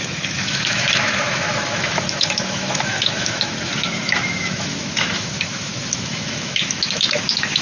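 Batter-coated cá linh fish frying in hot oil in a pan: a steady sizzle with many scattered crackles and pops.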